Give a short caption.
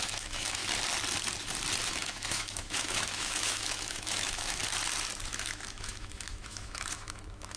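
A sheet of baking parchment being crumpled and squeezed in the hands.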